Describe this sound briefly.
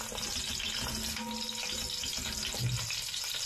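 Ginger sizzling and crackling in hot cooking oil as it is sautéed and stirred in a pot.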